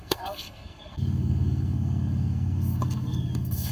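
Tennis ball struck by rackets in a hard-court rally: a sharp pop shortly after the start, a fainter one from the far side about three seconds in, and another right at the end, with short high sneaker squeaks between. A steady low drone starts about a second in and is the loudest sound.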